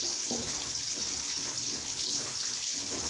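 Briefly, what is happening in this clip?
Hot oil sizzling in a steel kadai as crushed garlic, cumin seeds and urad dal fry, with a steady hiss. A wooden spatula stirs and scrapes through it with a few light strokes.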